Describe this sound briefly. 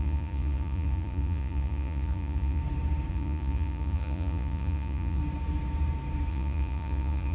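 Steady rumble inside an electric passenger train running at speed, with a constant high whine and a lower hum over it.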